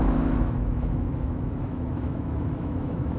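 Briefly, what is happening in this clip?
Car driving.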